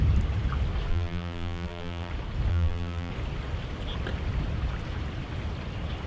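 Wind buffeting the microphone as a steady low rumble that slowly eases, with a few faint ticks scattered through it.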